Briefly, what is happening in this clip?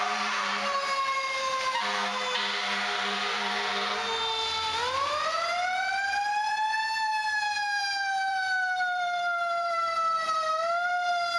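A fire rescue truck's siren wailing as the truck approaches and passes.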